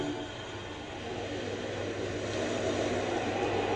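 A low, steady drone that slowly swells in loudness under a pause in the dialogue, likely a sustained note in the TV serial's background score.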